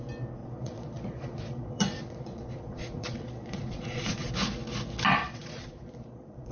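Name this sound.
knife chopping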